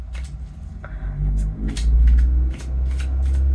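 A deck of tarot cards being shuffled by hand, overhand style: a quick run of soft card slaps, about three or four a second. A steady low hum sits underneath and is louder in the second half.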